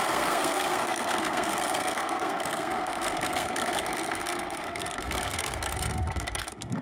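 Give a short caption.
Dozens of glass marbles and plastic balls rolling down plastic gutter chutes and circling round a large plastic funnel bowl: a continuous dense rolling rattle with clicking as they knock together.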